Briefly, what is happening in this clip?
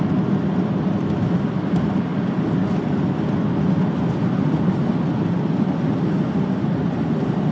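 Steady cabin noise of a VW T5 Transporter van cruising at constant speed: engine drone and tyre and road rumble, with a low hum and no change in pace.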